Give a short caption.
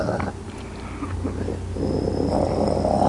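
A person imitating a wolf's growl with their voice.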